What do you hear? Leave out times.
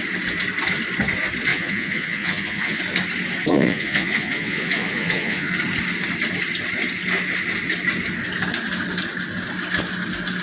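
Steady patter of rain and small hail falling on slate roofs, with two short, louder sounds.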